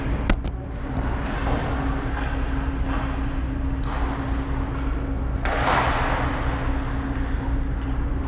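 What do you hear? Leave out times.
Ice arena ambience: a steady hum under a constant rush of noise.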